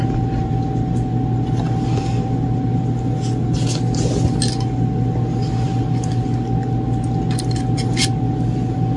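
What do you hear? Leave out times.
Scattered small clicks and taps of a telescope's metal and plastic fittings being handled, as a star diagonal and eyepiece are picked up and pushed into the focuser. A steady low hum with a faint thin tone runs underneath.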